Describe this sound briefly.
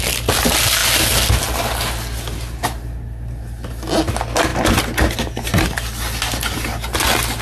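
Plastic wrapping crinkling and tearing in irregular bursts, with quieter pauses between, as a sealed hobby box of hockey cards is unwrapped.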